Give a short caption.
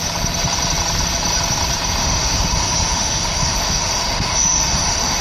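Mini CNC laser engraver's small stepper motors driving the lead-screw axes: a steady high-pitched whine whose pitch shifts as the moves change.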